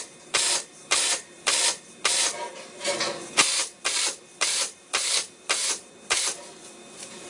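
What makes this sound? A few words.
welder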